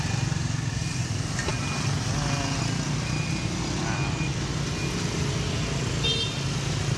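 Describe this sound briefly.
Steady rumble of passing motorbike and car traffic, heard from a moving pedicab.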